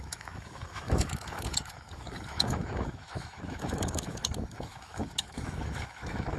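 High-lift farm jack being pumped by its handle, its steel pins and pawls clicking and clanking in uneven steps as it lifts the wooden skid of an ice shack.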